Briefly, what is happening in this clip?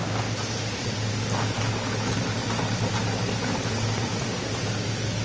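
Carbonated water running from a soda fountain tap into a paper cup, fizzing with a steady hiss, over a constant low hum.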